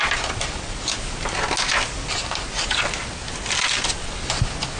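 Pages of a spiral-bound book being turned by hand: short, soft paper rustles and flicks, the loudest a little before two seconds in and again near four seconds.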